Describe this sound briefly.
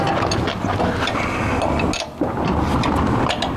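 Metal clicking and ticking of a 19 mm wrench working the nuts off the studs of a BCS walk-behind tractor's quick hitch.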